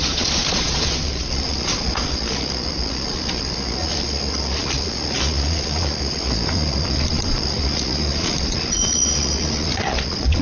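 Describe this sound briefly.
Rainforest insects keep up a steady high-pitched drone, over scattered knocks, snaps and rustles of dead branches being propped against a stick-frame shelter and feet shifting in leaf litter.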